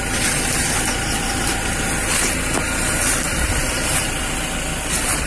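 A motor vehicle's engine running steadily under an even rushing noise, with a few light clicks.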